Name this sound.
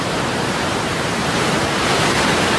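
waterfall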